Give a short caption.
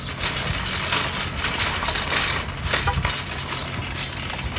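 Wire shopping cart rattling as it rolls over pavement, over a steady low hum.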